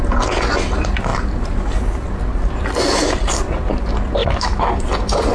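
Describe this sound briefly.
Close-miked biting and chewing of chewy spicy squid: irregular mouth noises as the squid flesh is bitten, torn off and chewed, over a steady low hum.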